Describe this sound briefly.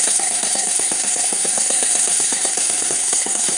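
Eachine ET9 miniature four-stroke single-cylinder gasoline engine, dynamically balanced with twin spinning counterbalances.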